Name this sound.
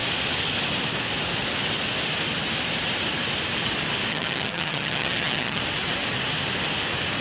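waterfall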